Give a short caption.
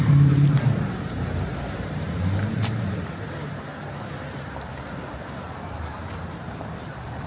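Busy city street ambience at a crossing: a vehicle engine and passers-by's voices.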